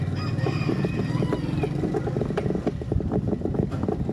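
Motorcycle engine running steadily, a close, even putter with no rise or fall in level.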